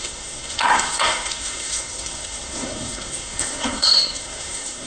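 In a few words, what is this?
frying oil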